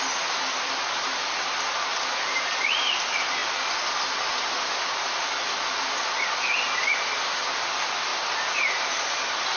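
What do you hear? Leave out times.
Steady rain falling, an even hiss.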